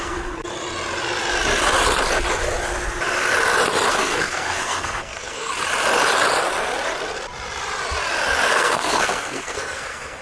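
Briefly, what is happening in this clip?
WLToys 124019 RC buggy's electric motor whining as the buggy drives back and forth past the listener.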